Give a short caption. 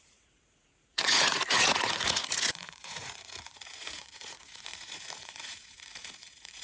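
Rolls of clear plastic washi tape being unrolled and handled.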